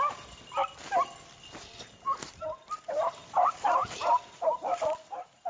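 A pack of beagles baying as they run a rabbit's scent trail, many dogs' calls overlapping, growing denser about halfway through.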